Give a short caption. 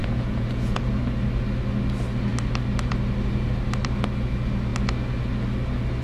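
Steady low machine hum of room equipment.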